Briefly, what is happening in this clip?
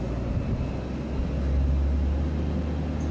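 GWR Class 802 bi-mode train passing close by on its diesel engines, with a steady low engine drone and wheels rumbling on the rails as the coaches go past.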